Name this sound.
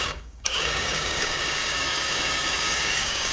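impact wrench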